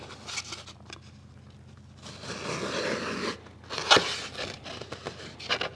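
A marking gauge drawn along the edge of a spalted beech board, scoring a line: a scratchy scrape lasting just over a second near the middle. About three and a half seconds in comes one sharp knock, as the tool or board is set down on the bench.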